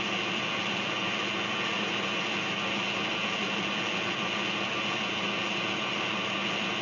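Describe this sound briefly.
Metal lathe running steadily, spinning a starter-motor armature while a final cleanup pass is taken over it.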